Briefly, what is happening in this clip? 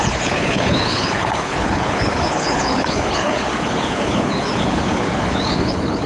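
Steady outdoor background noise with scattered short, high, upward-flicking bird chirps, often in little groups of two to four.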